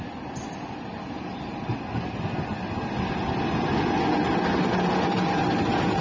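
CC206 diesel-electric locomotive running light past at low speed, its engine growing steadily louder as it draws near and loudest as it goes by, about two-thirds of the way in.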